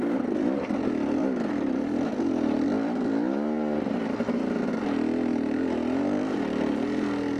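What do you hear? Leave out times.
Dirt bike engine running hard on a trail ride, its pitch rising and falling over and over as the throttle is opened and closed.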